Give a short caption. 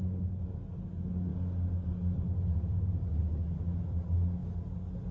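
Car tyres running over the grid-textured deck of a steel truss bridge, making a steady low hum with a rumble.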